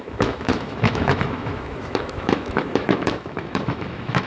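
Aerial fireworks shells bursting overhead in a rapid, irregular barrage of sharp bangs and pops, about fifteen in five seconds.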